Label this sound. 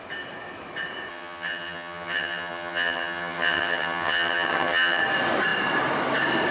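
locomotive bell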